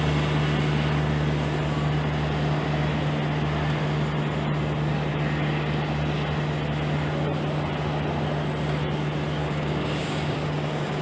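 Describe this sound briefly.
Steady road-traffic hum of vehicle engines and tyres, with a constant low drone throughout.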